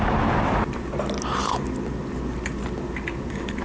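About a second of steady outdoor street noise, then a cut to a quiet room with scattered small crunches and clicks of someone chewing food, the loudest just under one and a half seconds in.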